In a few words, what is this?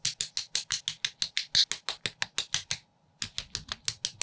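building bricks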